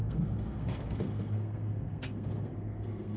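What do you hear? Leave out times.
Steady low hum inside a Ngong Ping 360 gondola cable car cabin as it rides along the rope, with faint scattered ticks and rattles.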